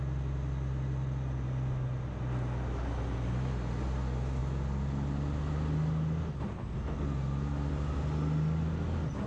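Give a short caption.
Heavy-haul truck's diesel engine running steadily under load.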